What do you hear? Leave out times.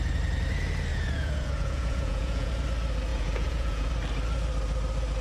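Cruiser motorcycle engine rumbling at idle.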